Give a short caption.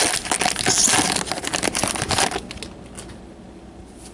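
A foil trading-card pack torn open and its wrapper crinkled.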